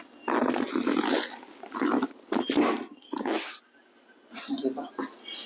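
A person's short, loud vocal sounds during a chiropractic lumbar twist adjustment, coming in about half a dozen bursts with a brief silence about four seconds in.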